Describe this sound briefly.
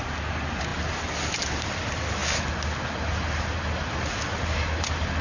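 Sawback teeth on the spine of a machete rasping and catching against a thin green branch in irregular scratchy strokes.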